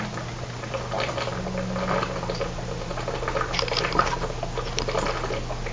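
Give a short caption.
Someone drinking from a small clear bottle.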